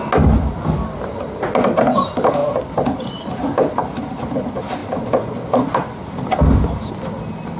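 Hand screwdriver turning screws into a deadbolt's faceplate in wood: small irregular clicks and scrapes of the blade in the screw heads, with two dull knocks, one about half a second in and one near the end.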